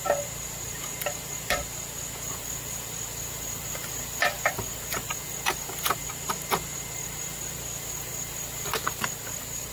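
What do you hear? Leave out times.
Insects calling in one steady high-pitched tone, with scattered sharp clicks and knocks from hands working a metal gutter and its perforated metal gutter guard.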